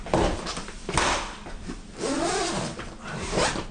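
Rustling and knocking of a suitcase and clothes being handled during packing, with several sharp clatters.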